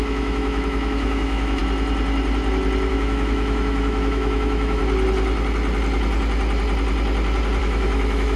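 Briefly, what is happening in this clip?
Skid steer loader engine running steadily under load while it handles a culvert heavier than its rated capacity.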